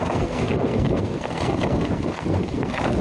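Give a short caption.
Wind buffeting a camcorder microphone on a moving bicycle, with the crunch and rattle of the tyres and bike rolling over a gravel path.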